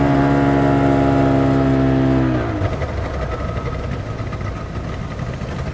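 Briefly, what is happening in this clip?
Motor cruiser's engines running at speed with a steady drone.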